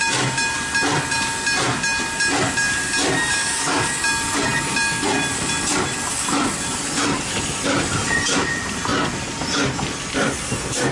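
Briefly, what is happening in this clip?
Level-crossing bell ringing in a steady, even rhythm while steam locomotive K163 sounds its steam whistle.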